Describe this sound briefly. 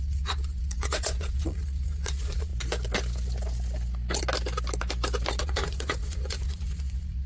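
Irregular small clicks, scrapes and rustles of hand work: a screwdriver turning terminal screws in plastic lamp sockets and stiff wires being handled and bent. A steady low hum runs underneath.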